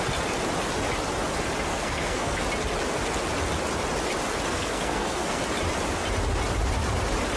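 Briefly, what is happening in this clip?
Heavy rain falling steadily, a dense, even hiss.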